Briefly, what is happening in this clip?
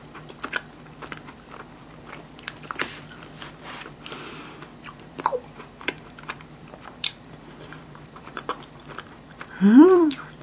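Close-miked eating of yakgwa honey cookie topped with vanilla ice cream: chewing and biting with many small mouth clicks. Three short hummed 'mm' sounds of enjoyment come through.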